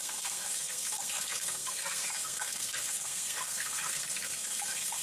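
Cold water running steadily from a kitchen tap, splashing over a crab piece rubbed clean by hand and into a bowl in a stainless steel sink.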